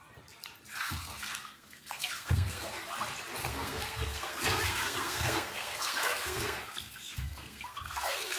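Bathwater sloshing and splashing as a person in soaked clothes rises from a full bathtub, then water streaming off the clothes back into the tub. The splashing starts about half a second in, with low irregular thuds, and grows loud.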